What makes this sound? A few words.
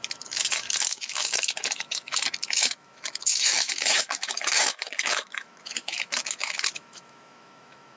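card pack wrapper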